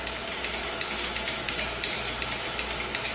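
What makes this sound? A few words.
surface grinder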